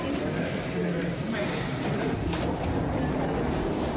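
Rolling suitcase wheels rumbling along a corridor floor amid footsteps, with people's voices in the background and a few sharp clicks about halfway through.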